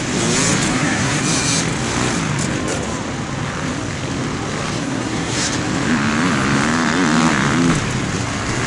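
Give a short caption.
Several enduro dirt bike engines revving as the bikes ride past one after another on a dirt track.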